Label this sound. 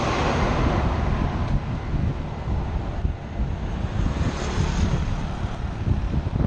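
wind noise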